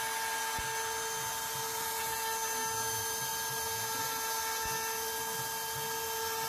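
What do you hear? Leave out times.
RIDGID compact router running as the spindle of a home-built CNC machine, its bit carving into a wooden board. It makes a steady high whine over a hiss of cutting.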